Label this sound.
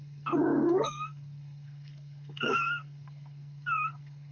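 kitten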